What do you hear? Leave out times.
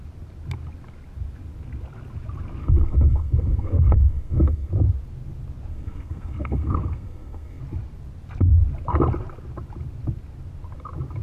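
Kayak paddle strokes: the blades dipping and splashing in the water on alternate sides.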